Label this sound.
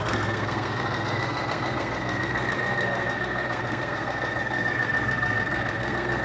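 tractor engine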